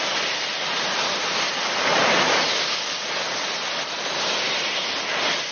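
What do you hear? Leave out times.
Floodwater rushing and churning over and below a dam spillway.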